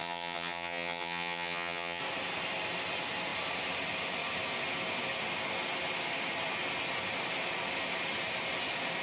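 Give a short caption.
Vertical band sawmill running steadily with a continuous hissing whine.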